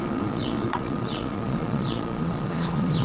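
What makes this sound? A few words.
bird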